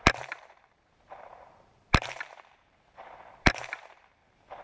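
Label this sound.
gunshot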